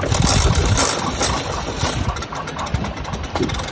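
A fishing boat's engine idling, with a rush of noise during the first second and a half.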